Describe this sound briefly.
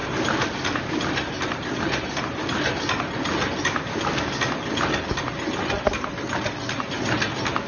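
Suramachine SM 85 ultrasonic paper cup machine running on test: a steady, dense mechanical clatter of rapid clicks.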